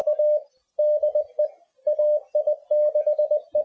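Morse code sent as a single steady tone, keyed on and off in short dots and longer dashes with short gaps between characters.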